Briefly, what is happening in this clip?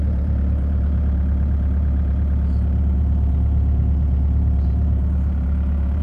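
2006 Bobcat 331G mini excavator's engine running steadily, heard from the operator's seat.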